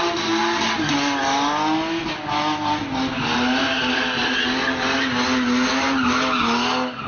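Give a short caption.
Toyota 2JZ 3.0-litre straight-six in a drift-built Datsun sedan held at high revs while drifting, its pitch rising and falling with the throttle, with tyres squealing and skidding on the tarmac.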